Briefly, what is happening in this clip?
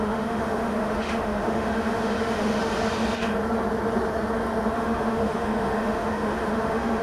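Loaded iron-ore freight train rolling past: a steady rumble of the heavy ore wagons on the track with a low steady hum, and a few faint clicks.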